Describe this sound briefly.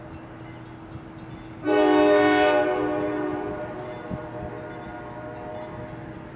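The air horn of CSX road slug 2245 sounding three blasts for a grade crossing: long, short, long.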